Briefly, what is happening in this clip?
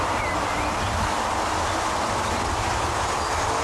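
Riverside ambience: a steady low wind rumble on the microphone.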